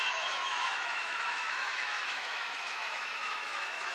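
A large crowd applauding and cheering steadily, with scattered shouting voices.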